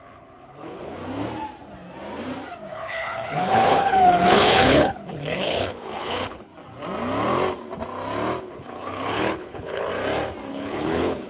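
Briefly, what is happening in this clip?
A car doing donuts.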